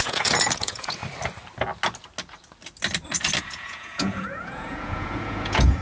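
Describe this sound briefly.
Car keys jangling among scattered clicks and knocks of handling.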